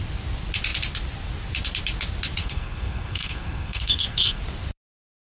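Quick clusters of small, faint plastic clicks from the twist-up base of a pen-style liquid lipstick being turned over and over to push the product up to the tip; the clicking stops abruptly near the end.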